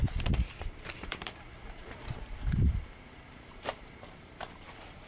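Scattered clicks and scuffs of footsteps on stony ground, with a few low thumps from the camera being handled; the loudest thump comes about three seconds in.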